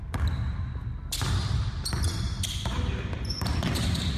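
Basketball dribbled hard on a hardwood gym floor: a run of irregular bounces ringing in the large hall, with short high sneaker squeaks as the players cut.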